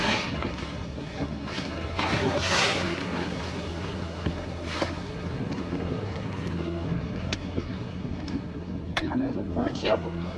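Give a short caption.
Small boat's Evinrude outboard motor running slowly, with water slapping and wind on the microphone.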